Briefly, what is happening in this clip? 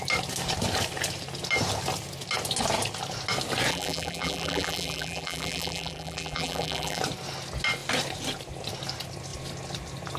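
Wooden spoon stirring a simmering mutton and potato curry in a metal pan, with sharp clicks and scrapes of the spoon on the pan over a sizzling hiss.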